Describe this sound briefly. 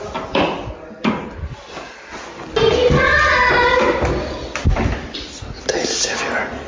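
Interior doors being pushed open and shut in a small tiled room.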